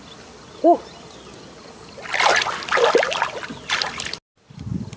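Shallow pond water splashing and sloshing as a person wades and kicks through it, for about two seconds past the middle. About a second in there is a short, loud pitched call that rises and falls in pitch.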